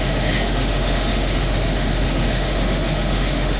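Toyota Land Cruiser FJ45 engine idling steadily, a low, even hum heard from the vehicle itself.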